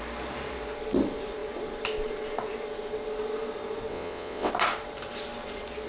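Steel ring cutter and potato knocking on a plastic cutting board as the cutter is pressed through a potato and the pieces are set down: one sharp knock about a second in, a few light taps, then two quick knocks about four and a half seconds in, over a steady hum.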